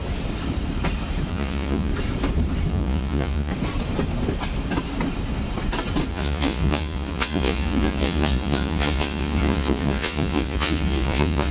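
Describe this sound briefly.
Subak Raftar Express passenger train running at speed, a steady rumble with the clickety-clack of wheels over rail joints throughout.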